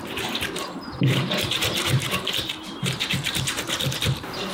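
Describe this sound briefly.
Tomato being grated on a metal box grater into a ceramic plate: a quick, even run of wet rasping strokes.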